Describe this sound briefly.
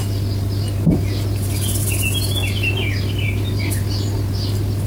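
Stainless steel mesh sieve knocking and clinking against a glass jar and glass mixing bowl while fine semolina is sifted through it: a handful of sharp taps, some in quick pairs, over a faint steady hum.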